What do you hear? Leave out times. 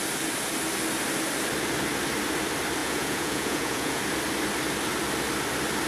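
Granite block cutter's large circular saw blade grinding steadily through a granite block under a spray of cooling water: an even rushing noise of blade and water, with a faint steady hum underneath.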